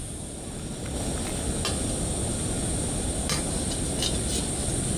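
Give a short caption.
A steady rushing noise, with a handful of sharp metallic clinks as a wire frying strainer stirs bijli bomb firecrackers in a steel kadhai over a gas burner.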